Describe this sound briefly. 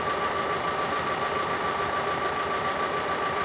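A steady engine hum with a constant high whine, holding an even level throughout.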